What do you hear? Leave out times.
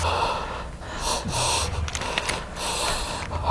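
A person's breathing: several loud, gasping breaths, with a low steady hum underneath.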